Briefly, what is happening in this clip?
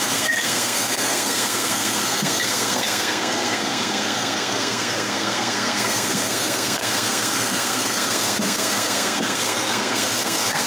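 Siberian husky eating a raw chicken back from a stainless steel bowl: wet chewing and licking, with scattered clicks of teeth and bone against the metal bowl.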